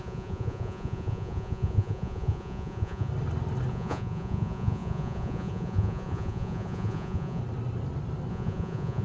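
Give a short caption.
Gulfstream IV's Rolls-Royce Tay turbofans at takeoff power, heard from inside the cockpit during the takeoff roll.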